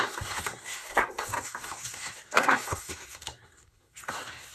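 Loose paper planner pages being flipped and slid over one another by hand: a run of rustles and light slaps, with a short pause about three and a half seconds in.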